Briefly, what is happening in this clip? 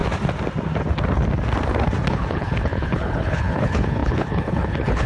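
Steel roller coaster train running along the track, heard from a seat on board: a steady rumble and dense rattling of the wheels, with wind buffeting the microphone.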